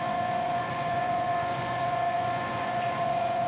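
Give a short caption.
Steady drone of powered-up industrial machinery: a constant high whine over a low hum, with a few faint ticks.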